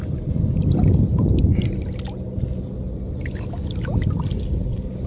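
River water sloshing and dripping around a wading man as a monofilament gill net is hauled up out of the shallows by hand, with small splashes and drips over a steady low rumble.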